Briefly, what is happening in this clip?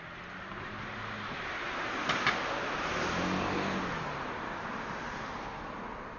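City street traffic heard from a moving bicycle.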